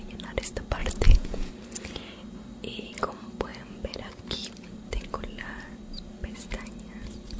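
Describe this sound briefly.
Soft close-up whispering, with scattered clicks and several low thumps from hands handling things right at the microphone. The thumps are the loudest sounds.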